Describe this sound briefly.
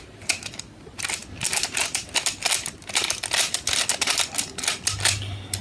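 Quick clusters of sharp plastic clicks and clacks from a Pyraminx pyramid puzzle being turned by hand, bursts of fast moves separated by brief pauses.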